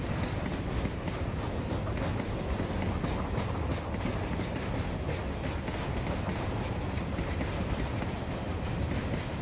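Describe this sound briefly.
A long freight train's wagons rolling past at close range, a steady clickety-clack of wheels over the rail joints.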